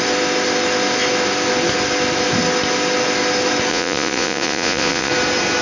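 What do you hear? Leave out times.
Steady electrical hum made of several held tones over a faint hiss, with a couple of faint ticks.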